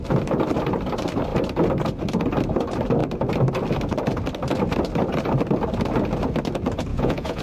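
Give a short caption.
Heavy rain and hail pelting a vehicle's roof and windshield during a severe thunderstorm, heard from inside the car: a loud, steady, dense patter of countless small impacts.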